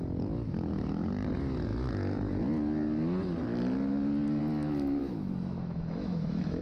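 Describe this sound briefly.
Motocross dirt bike engine heard close up from a camera on the bike, revving hard and repeatedly climbing and falling in pitch as the rider accelerates, shifts and backs off round the track.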